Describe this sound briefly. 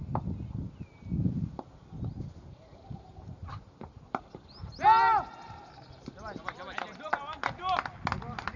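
Outdoor cricket field.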